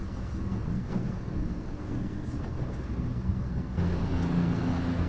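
Outboard motor running at trolling speed, mixed with wind and water rushing past the boat. About four seconds in, a steady low engine hum becomes stronger.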